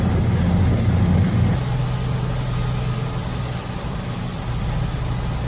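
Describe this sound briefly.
Heavy military truck's diesel engine running, heard from inside the cab.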